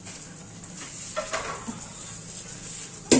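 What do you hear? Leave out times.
A plastic spatula clicks and knocks against a metal karahi of chicken.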